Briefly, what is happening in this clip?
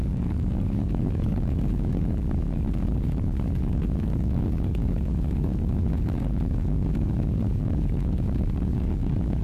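Heavy wind noise buffeting a microphone held outside a moving car. Underneath it.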